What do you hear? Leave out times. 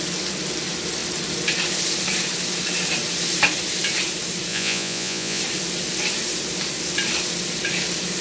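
Prawns sizzling in a hot wok while a metal spatula stir-fries them, with the spatula clinking and scraping against the wok now and then.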